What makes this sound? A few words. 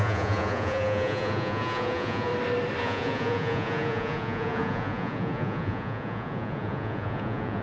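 jet airliner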